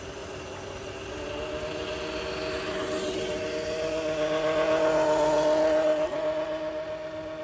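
Scale RC crawler truck driving past, its electric motor and gears whining: the whine swells to a peak about five to six seconds in, then fades away.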